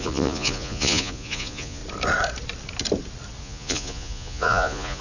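Scattered sharp clicks and light knocks at uneven intervals, with a couple of short breathy sounds in between.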